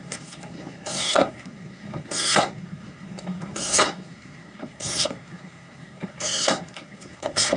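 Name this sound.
impact driver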